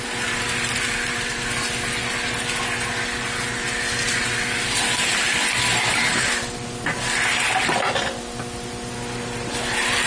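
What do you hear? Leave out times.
Electric drive motors of a power-wheelchair base running its wheels over a concrete floor, in uneven surges rather than a smooth run.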